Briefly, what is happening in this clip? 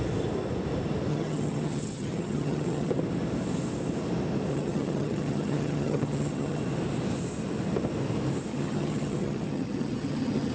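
Four turbofan engines of a Boeing 747-400D jumbo jet running at takeoff thrust: a steady, continuous jet noise through the takeoff roll, liftoff and initial climb.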